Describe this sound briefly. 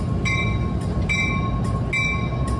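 NJ Transit commuter train arriving at a station platform.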